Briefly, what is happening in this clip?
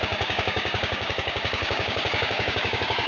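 Power tiller's single-cylinder diesel engine running steadily under load, belt-driving a homemade pump, with water gushing and splashing from the pump's outlet pipe.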